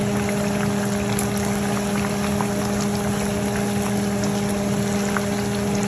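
Shrimp spring rolls deep-frying in a pot of hot oil: a steady sizzle peppered with small pops and crackles, over a steady low hum. Near the end a click, and the sizzle cuts off.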